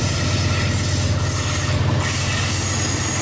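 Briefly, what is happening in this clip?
Diesel-electric freight locomotives working a train, a deep steady engine rumble.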